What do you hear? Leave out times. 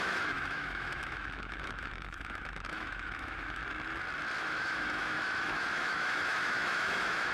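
On-board sound of a dirt-track sprint car's engine with wind on the microphone.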